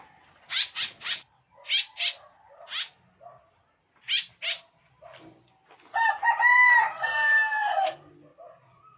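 Swallows giving short, sharp, downward-sweeping chirps, singly or in quick runs of two or three. About six and a half seconds in, a rooster crows once, loudly, for about two seconds.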